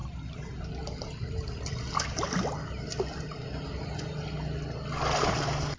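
Shallow stream water splashing and sloshing as a macaque wades through it, with a steady low rumble underneath. A longer, louder splash comes about four and a half seconds in, and the sound cuts off suddenly about a second later.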